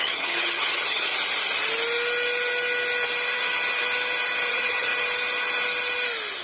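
Electric drill with a small bit boring a pilot hole through the back of a headlight housing: the motor whine rises as it spins up, holds steady, then drops away near the end as it winds down.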